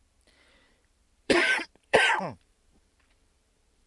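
A man coughs twice, about half a second apart, both loud and short.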